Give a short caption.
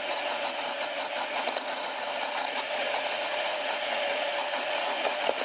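Electric hand mixer running at a steady speed with a constant motor whine, its beaters whisking an egg batter in a plastic bowl.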